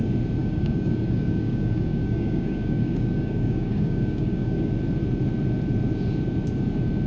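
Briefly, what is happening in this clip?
Steady jet engine noise heard inside an airliner cabin during the climb after takeoff: an even low rumble with a thin steady whine above it.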